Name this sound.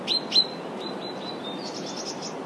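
bird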